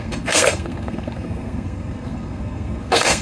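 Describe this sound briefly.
A hard plastic toy knocked and clattering on a hard floor as a kitten bats and pounces on it.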